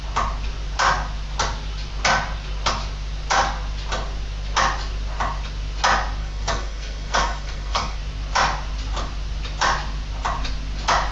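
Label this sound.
cuckoo clock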